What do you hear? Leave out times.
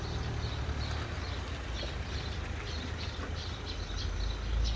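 Outdoor ambience.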